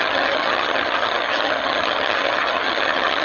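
Television static hiss: steady white noise that cuts in at once and fades out near the end.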